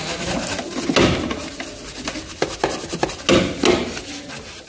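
Stiff-bristled detailing brush scrubbing degreaser foam over a car engine's plastic cover and parts, with a few sharp clacks, the loudest about a second in and two close together later on.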